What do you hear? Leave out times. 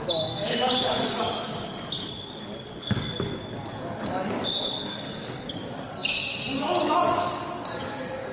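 Indoor basketball play on a wooden court: the ball bouncing, many short, high-pitched sneaker squeaks, and players calling out, all echoing in a large sports hall.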